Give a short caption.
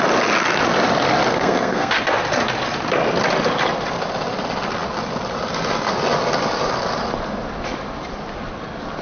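Outdoor street noise.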